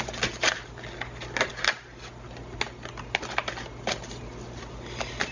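A tarot deck being shuffled by hand: a run of irregular sharp card clicks and snaps. A faint steady low hum lies underneath.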